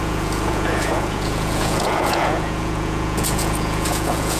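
An engine runs steadily throughout, with a brief scraping noise about two seconds in and a few sharp knocks near the end.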